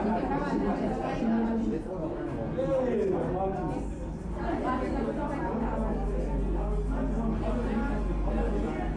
Bochum, Deutschland - zur postkutsche
zur postkutsche, viktoriastr. 16, 44787 bochum